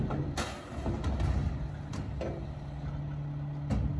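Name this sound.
garbage truck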